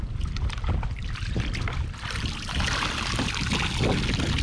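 Wind buffeting the microphone in a fluctuating low rumble, over irregular splashing of shallow sea water.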